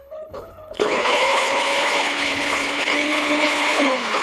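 NutriBullet personal blender blending rolled oats and water into oat milk. A few light knocks as the cup is set on the base, then the motor runs at a steady whine for about three seconds and winds down with a falling pitch near the end.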